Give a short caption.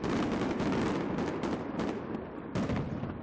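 Aerial firework shells bursting overhead.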